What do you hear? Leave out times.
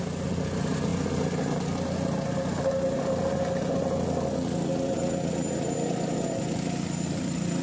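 Small petrol-engined vibratory plate compactor running steadily as it tamps a fresh asphalt patch into a pothole.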